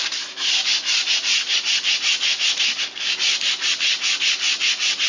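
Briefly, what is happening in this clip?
Cast-iron table saw top being hand-sanded with a used sanding disc: rapid, even back-and-forth scrubbing strokes of abrasive on iron, taking off surface rust.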